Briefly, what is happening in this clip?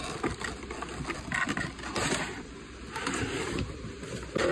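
Cardboard box and clear plastic tray of a die-cast toy car being handled and pulled open: irregular clicks, taps, scrapes and plastic crackling.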